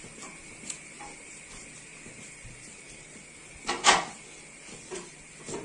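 Palms pressing shredded kadayıf pastry down into a glass baking dish: soft, faint rustling and crackling of the thin dough strands, with a louder rustle about three and a half seconds in.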